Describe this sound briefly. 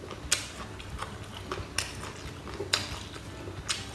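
Someone eating a crunchy roll with grilled rice cracker.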